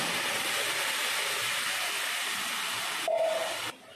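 Hot oil and fried onions sizzling steadily as boiled green peas and their cooking water are poured into the pot. About three seconds in comes a single ringing metal knock, and the sizzle cuts off just before the end.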